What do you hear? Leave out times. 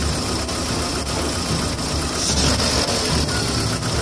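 VW-group 1.6 16v (AZD/BCB) four-cylinder petrol engine idling.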